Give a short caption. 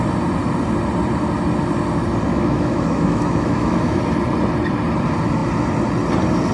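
JCB 3DX backhoe loader's diesel engine running steadily while the backhoe arm digs soil and swings to load a tipper truck.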